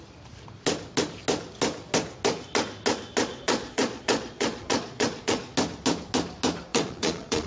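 Hammer tapping steadily on the side of steel column formwork filled with fresh concrete, about three blows a second from about a second in, each with a short metallic ring. The tapping compacts the concrete in place of a vibrator.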